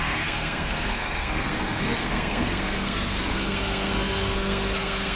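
Heavy rain pouring down, a dense steady hiss. From about three and a half seconds in, a steady low hum joins it.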